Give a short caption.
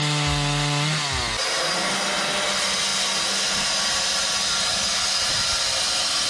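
A Stihl chainsaw engine running at a steady pitch.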